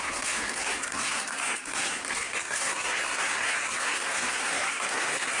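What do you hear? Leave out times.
Audience applauding steadily, many hands clapping without a break.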